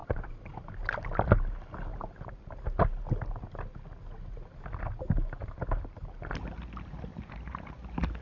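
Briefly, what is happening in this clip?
Sea water sloshing and splashing against a camera held at the water surface, in many short splashes over a low surf rumble.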